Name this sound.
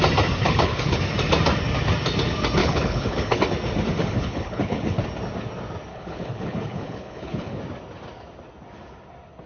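train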